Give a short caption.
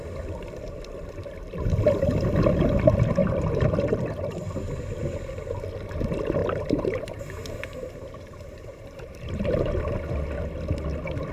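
A scuba diver breathing through a regulator, heard underwater.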